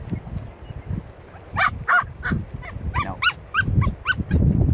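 A dog giving a quick run of about ten short, high-pitched yelps and whines over two to three seconds. Low rumbling noise follows near the end.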